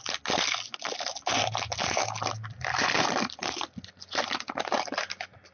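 Foil wrapper of a trading card pack being torn open and crinkled by hand, in irregular crackling bursts that stop shortly before the end.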